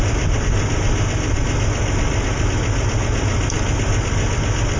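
Pickup truck engine idling steadily, heard from inside the cab.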